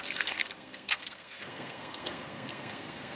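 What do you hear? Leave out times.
Hands washing whole sardines in water in a steel basin: water sloshing and splashing against the fish and the metal, with a few sharp splashes or clicks.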